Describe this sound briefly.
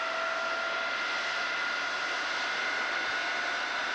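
Twin turbojet engines of a Tupolev Tu-22 bomber running as a steady roar, with a whine that climbs slowly and evenly in pitch.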